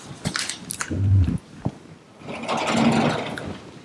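Sheets of paper being handled and set down on a desk: light rustles and ticks, a dull thump about a second in, then a longer rustle or scrape of paper on the desk.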